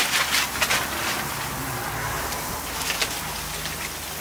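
Burger patties and a pork porterhouse sizzling and crackling over hot charcoal, with aluminum foil crinkling as it is handled.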